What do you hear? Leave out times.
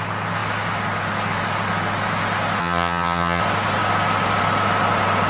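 Steiger Cougar tractor's Scania V8 diesel engine working under load pulling a cultivator, growing steadily louder as it approaches and passes close.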